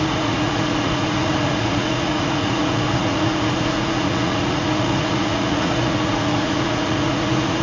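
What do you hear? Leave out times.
Steady machine hum with a constant low tone and an even hiss, unchanging throughout.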